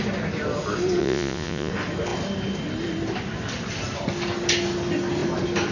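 A quiet room with a few sharp clicks, then, about two-thirds of the way in, a faint steady held note begins as a recording of a four-part barbershop tag starts playing from a laptop.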